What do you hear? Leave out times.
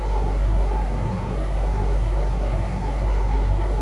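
Steady low hum of a Bangkok Airport Rail Link train standing at a station with its onboard equipment running, with several steady tones over it and a slow rise and fall.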